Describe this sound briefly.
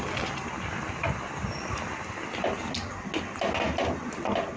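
A spoon stirring mango pieces and masala gravy in a kadai.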